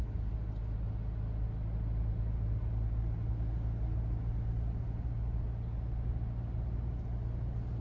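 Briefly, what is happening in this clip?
Steady low rumble of a car's engine and tyres on the road, heard inside the cabin while cruising.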